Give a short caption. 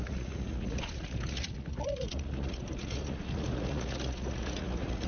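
Wind buffeting the microphone of a mountain bike's handlebar camera during a fast downhill run on a dirt singletrack, with the bike rattling and knocking over bumps throughout.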